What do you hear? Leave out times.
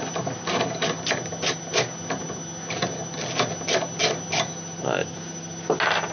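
Irregular small metallic clicks and ticks as a bolt is turned by hand in a steel thread insert set in an aluminium brake plate held in a vise.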